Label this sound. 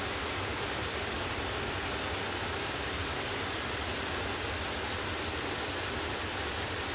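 noise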